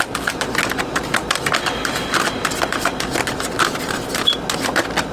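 A deck of oracle cards being overhand-shuffled by hand: a fast, irregular patter of card edges clicking and slapping together, stopping near the end.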